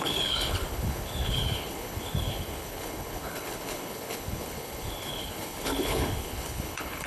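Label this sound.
wrench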